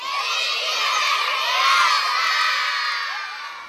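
A large crowd of children shouting and cheering together, swelling then fading out near the end.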